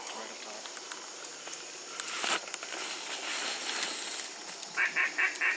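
Rapid run of loud duck quacks, about five a second, starting about four and a half seconds in. Before them there is only a faint background hiss and one brief rustle about midway.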